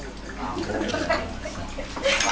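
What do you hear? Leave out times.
People talking, with the clink and scrape of a metal ladle against a cooking pot as sauce is spooned over a plate of rice.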